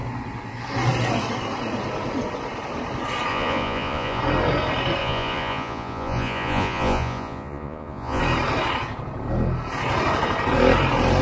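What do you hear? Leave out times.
Snowmobile engine and track running as the machine is ridden over packed snow.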